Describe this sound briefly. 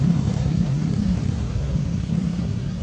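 A steady low hum of an engine running nearby, with a noisy hiss over it.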